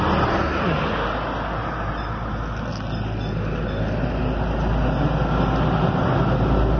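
Steady road-traffic noise with the low hum of a motor-vehicle engine running nearby, growing louder in the second half.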